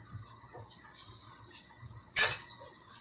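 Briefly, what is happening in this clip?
Garlic cloves frying in hot oil in a wok, a faint sizzle with scattered small pops and crackles.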